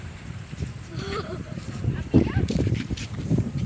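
Indistinct voices in the background, with irregular low rumbling from wind on the microphone that grows stronger in the second half.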